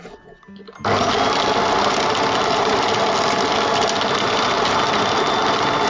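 Food processor switched on about half a second in and running steadily, its blade churning ground pork with ice into a sticky paste while the ice is not yet finely chopped.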